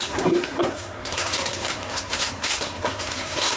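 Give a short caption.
Long bamboo cooking chopsticks stirring and breaking up ground chicken in a frying pan, with irregular scraping and a few sharp taps against the pan, over a steady low hum.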